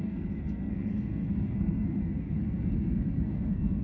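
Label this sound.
airplane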